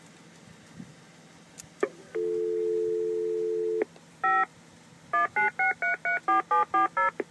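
DoorKing telephone entry keypad's speaker playing a dial tone for about a second and a half, then a single beep, then a quick string of about ten touch-tone digits as the unit dials out. A steady tone starts near the end.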